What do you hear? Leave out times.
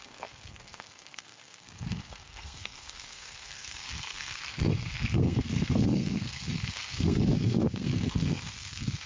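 Meat frying in a cast-iron pan over a campfire.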